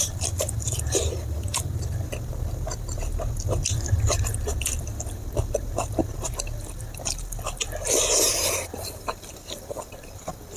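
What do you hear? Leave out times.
Close-miked chewing and lip smacks of someone eating pork, with many short wet clicks throughout.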